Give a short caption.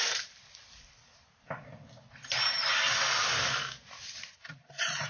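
Ryobi cordless driver backing screws out of a sheet-metal control panel.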